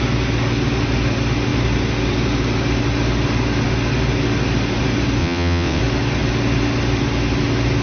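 Steady low machine hum with an even hiss, unchanging throughout; no distinct knocks or clicks.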